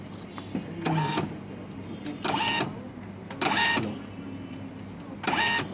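Essae PR-85 thermal receipt printer printing a receipt, its paper-feed mechanism running in four short bursts of about half a second each, spaced a second or more apart.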